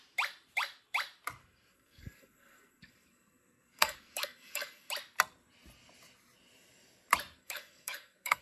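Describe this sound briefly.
Snap Circuits fire alarm horn strobe.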